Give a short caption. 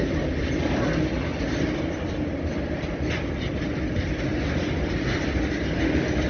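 Freight train of tank wagons rolling past on the rails.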